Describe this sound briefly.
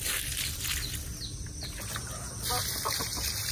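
Farmyard poultry clucking and calling.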